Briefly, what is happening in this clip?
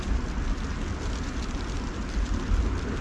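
Outdoor ambience during a snowfall: an even hiss over a low rumble that rises and falls, with faint scattered ticks.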